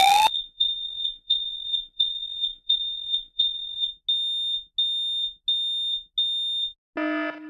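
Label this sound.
fire alarm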